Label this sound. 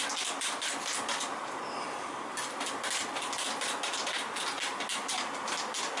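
paint dabbing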